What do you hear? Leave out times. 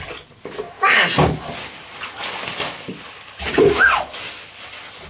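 A young child's voice calling out in several short, high-pitched calls, one rising in pitch, with a plastic bag rustling as it is handled and a few dull thumps.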